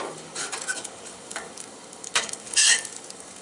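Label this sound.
spatula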